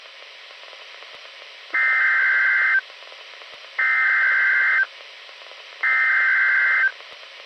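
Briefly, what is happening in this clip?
Re-created NOAA Weather Radio emergency alert over a hiss of radio static.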